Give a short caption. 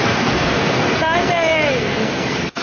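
Steady rushing of river rapids.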